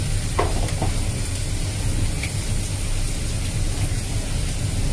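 Cauliflower florets sizzling steadily in a frying pan with oil and a little dried-shrimp soaking water, with two faint ticks about half a second and a second in.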